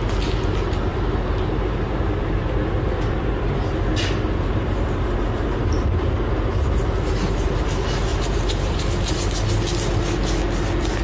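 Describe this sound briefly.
Shaving brush working foam lather onto a stubbled chin and neck.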